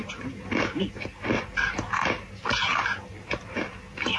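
Close-up chewing of crisp fried dough twists (mahua): a run of sharp crunches, roughly one every half to three-quarters of a second.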